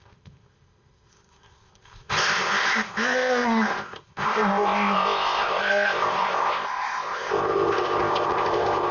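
Immersion blender switched on about two and a half seconds in, its motor whine wavering in pitch as the blade chops chunks of carrot and onion in vinegar and oil. It cuts out for a moment, starts again and runs steadily, the sound smoothing out as the vegetables break down.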